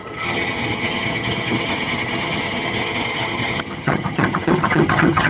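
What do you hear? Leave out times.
A 25-pound Little Giant power hammer: its electric motor starts and hums steadily.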